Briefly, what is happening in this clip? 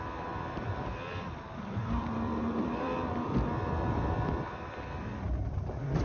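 Bullet 130 SV boat's outboard engine running at high speed, its pitch rising and falling as the boat rides over the chop, with rushing water and wind over it.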